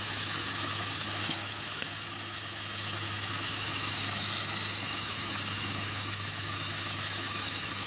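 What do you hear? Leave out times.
A steady mechanical drone, like a motor or engine running, with a constant high-pitched whine over it.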